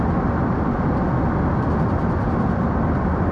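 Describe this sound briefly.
Steady in-flight noise of an Embraer E145 regional jet heard inside the aircraft: the even rush of airflow and its twin rear-mounted turbofan engines, with no change in level.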